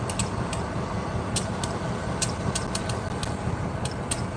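Steady low rumble of road traffic on the street beyond the tracks, with scattered sharp ticks at irregular intervals.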